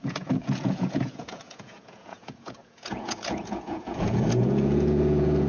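A few light clicks. About 3 s in, the starter cranks for about a second, and then the 2003 Ford Focus ZX5's Zetec four-cylinder engine catches and settles into a steady idle. It is a cold start in snow.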